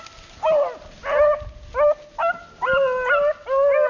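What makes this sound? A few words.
beagles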